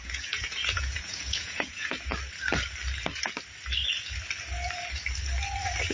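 Rain falling steadily as a hiss, with many separate heavy drops and drips striking sharply, the loudest about two and a half seconds in. Two short low calls come around four and a half seconds in.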